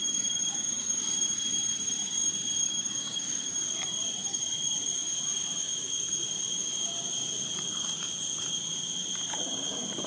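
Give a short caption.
Insects droning: a steady, high-pitched whine that holds unbroken, over a faint low background murmur.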